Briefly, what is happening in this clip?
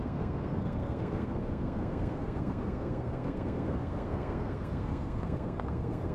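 Steady wind noise on the rider's microphone over the running of a Yamaha Aerox 155 scooter's single-cylinder engine, holding a steady pace.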